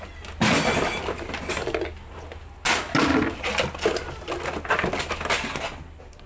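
Scrap plastic handled and sorted from woven sacks: rustling, crinkling and clattering of hard and thin plastics, starting sharply about half a second in, with a second loud burst about two and a half seconds in, and dying down about a second before the end.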